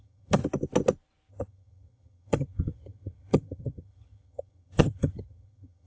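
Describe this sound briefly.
Computer keyboard typing: quick runs of sharp keystroke clicks broken by short pauses.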